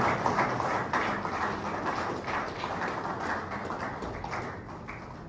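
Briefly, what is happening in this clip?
Audience applauding.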